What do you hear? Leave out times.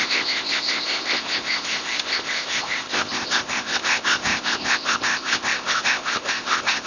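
Hand pruning saw cutting through green bamboo in fast, even strokes.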